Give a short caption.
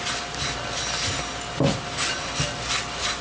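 Silicone spatula working crumbly scone dough in a glass bowl.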